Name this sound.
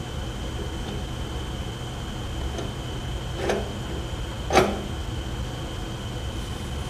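carburetor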